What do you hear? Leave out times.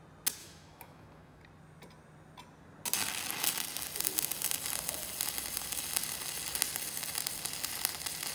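Stick welding arc from a 6013 electrode at about 115 amps.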